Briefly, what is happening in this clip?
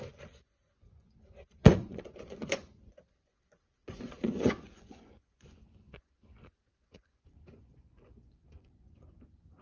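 Intermittent clicks, knocks and light clinks of hands working on the tractor with tools and parts.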